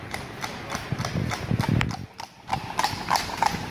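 Horse hooves clip-clopping on an asphalt road at a quick, regular pace as a horse pulls a light two-wheeled cart past. The hoof strikes grow louder from about two and a half seconds in as it comes close.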